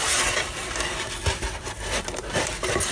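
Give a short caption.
Foam core board panels handled and folded up along scored lines.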